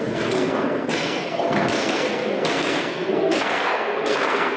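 Airsoft pistol shots, about six in a row at roughly one a second, each sharp crack trailed by a long echo through a large hall.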